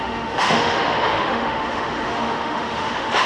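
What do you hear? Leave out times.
Ice hockey play: a steady wash of skates scraping on the ice over a faint rink hum.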